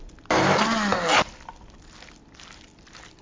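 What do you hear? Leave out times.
Cooked rigatoni pasta tipped from a mesh strainer into a pan of roasted vegetables.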